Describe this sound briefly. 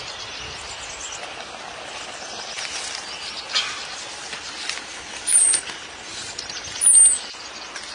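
Outdoor ambience of small birds chirping: short, high-pitched chirps repeat throughout.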